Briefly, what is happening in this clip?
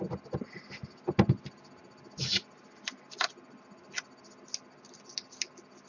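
Hands working blue masking tape onto a painting stick.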